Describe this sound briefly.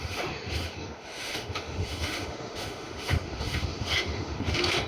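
Scattered metallic clinks and scrapes from a steel adjustable shoring prop being handled and adjusted by hand.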